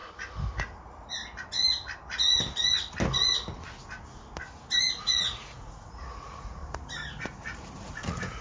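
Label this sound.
gull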